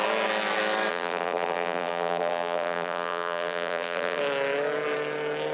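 Several race car engines running hard together as a pack of old saloon cars races past on a gravel track, their pitches wavering slightly and overlapping.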